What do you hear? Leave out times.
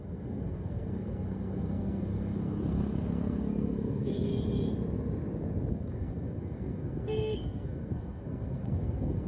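Motorcycle ride noise.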